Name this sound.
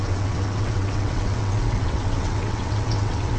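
frying pan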